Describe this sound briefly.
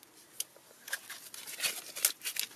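Dry bark and kindling being torn, crumpled and snapped by hand while a fire is laid in a small clay fireplace.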